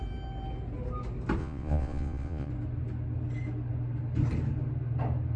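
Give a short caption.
Traction elevator sounds.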